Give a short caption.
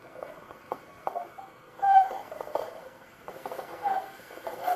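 Lego Technic six-legged walker stepping across a wooden floor: its motor-driven plastic gears and leg linkages clatter, with short squeaky tones throughout.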